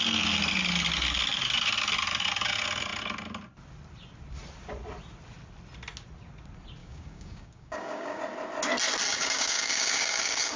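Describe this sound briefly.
Chicago electric angle grinder with a cut-off disc cutting a slot into a chrome motorized-bike exhaust pipe: a loud, steady grinding whine.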